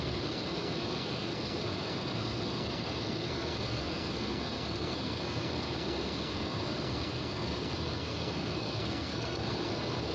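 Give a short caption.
2011 Chevrolet Traverse's 3.6-litre direct-injection V6 idling steadily, with no change in engine speed, on a high-mileage engine (about 212,000 miles).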